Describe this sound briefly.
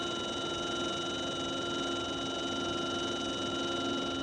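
CH-46 helicopter cockpit sound: a steady high turbine whine of several held tones over a hiss.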